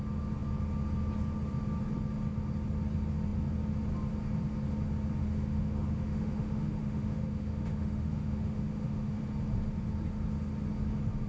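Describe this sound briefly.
Steady cabin noise inside an Airbus A350-900 taxiing after landing: a constant low hum from its Rolls-Royce Trent XWB engines at idle and the cabin air, under a deeper rumble that swells and fades.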